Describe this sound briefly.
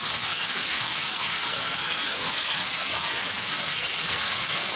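Steady rush of river water running over a small cascade of rapids, an even hiss that holds without a break.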